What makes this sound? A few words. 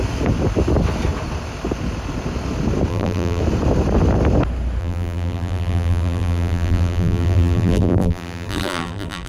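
wind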